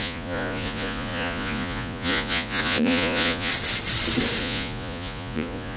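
Aerosol dry shampoo spraying into hair: a few short puffs and rustles, then a steady hiss lasting about a second, just past the middle.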